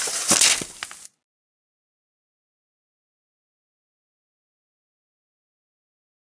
Distinct sounds of opening a paper envelope, pulling out a letter and moving the paper around in different ways. This was originally recorded for a theatre play with a pantomime sequence of handling a letter. Recorded with a matched pait of Rode NT 5 Microphones.
crumple, letter, paper, rustling, tear